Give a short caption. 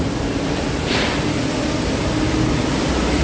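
Steady rushing noise of a car wash bay, even and unbroken.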